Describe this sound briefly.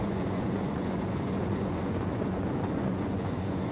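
Engine and propeller of a large radio-controlled plane. From the onboard camera it is a steady drone mixed with wind rush.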